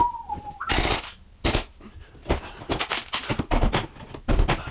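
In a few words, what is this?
hammer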